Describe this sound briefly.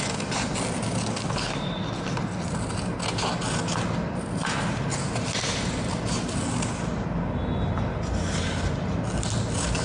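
Scissors cutting through craft paper in many short, irregular snips as a shape is cut out along a drawn outline.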